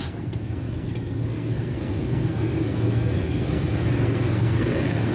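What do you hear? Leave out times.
Steady rumble of road traffic.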